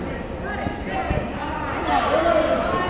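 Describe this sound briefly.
Indistinct voices of several people in a large sports hall, with a couple of short dull thuds.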